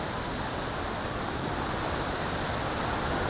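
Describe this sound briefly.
Rushing wind from airflow over a radio-controlled Valenta Salto H101 glider's wing, heard at its onboard camera in gliding flight.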